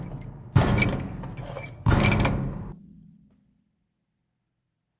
morley knocks echo
For the 2021 production of Christmas Carol I created an enhance version of Marley knocking. The knock is enhanced with a piano note and a chain. This version adds echo.